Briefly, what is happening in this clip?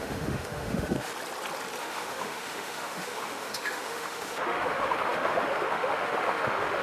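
Stream water rushing and splashing over rocks, a steady wash whose level and tone change suddenly a few times.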